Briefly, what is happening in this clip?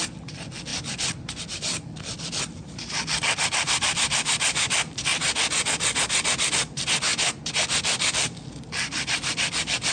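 Straight hand nail file rasping against artificial stiletto nail extensions, shaping them in runs of rapid back-and-forth strokes with short pauses between runs.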